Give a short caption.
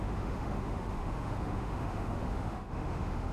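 BMW R1250GS motorcycle being ridden at about 80 km/h and easing off slightly: its boxer-twin engine under steady wind and road noise.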